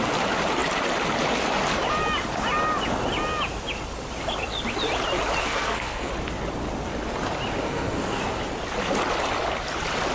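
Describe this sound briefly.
Sea waves washing onto a beach.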